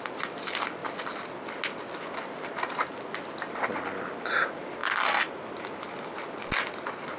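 Plastic packaging wrap crinkling and crackling as it is cut open with a craft knife and peeled off a small box, with a longer rustle about five seconds in and a sharp click about six and a half seconds in.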